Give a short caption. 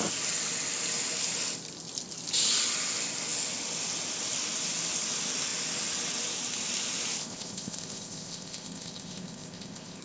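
Water from a garden hose spray nozzle hissing as it sprays onto a metal gas grill.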